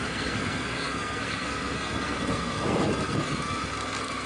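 Motorcycle engine idling steadily while the bike rolls slowly on idle with no throttle. There is a brief swell in the sound about three seconds in.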